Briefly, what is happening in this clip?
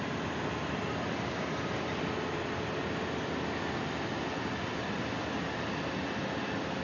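Heavy diesel trucks chained together in a towing convoy, their engines running under load with steady, loud engine and road noise that holds level throughout.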